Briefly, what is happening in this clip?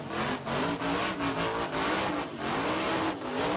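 Car engine revving hard with the rear tyres spinning in a smoking burnout, the revs rising and falling over and over against the rush and squeal of the tyres.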